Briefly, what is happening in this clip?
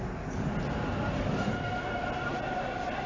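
Toronto TTC subway train (T1 cars) running on the rails: a steady rumble and rattle of the wheels with a faint motor whine.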